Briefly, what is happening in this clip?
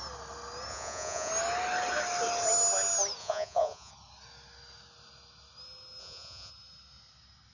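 Electric ducted fan of an E-flite Habu SS 70 mm EDF jet throttled up on the ground as the jet taxis.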